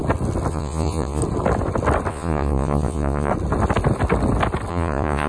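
Electric skateboard riding on asphalt: a loud rumble of wheels and motor with wind buffeting the microphone, and many rapid irregular clicks through it. This is the weird motor sound the rider is testing.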